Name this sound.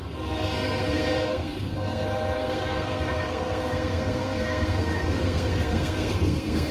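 freight train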